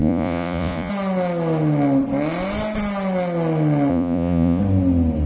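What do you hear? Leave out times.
Mazda 3's four-cylinder engine revved in repeated blips through a stainless steel cat-back valvetronic exhaust with dual tailpipes.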